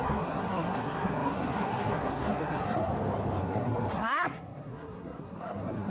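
Loud, steady roadside traffic noise that drops off about four and a half seconds in, with a short, steeply rising tone just before the drop.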